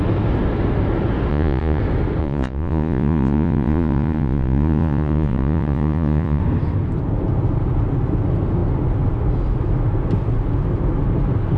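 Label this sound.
surf; car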